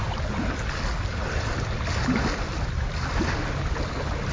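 Steady rush of a shallow, fast-flowing stream running over gravel.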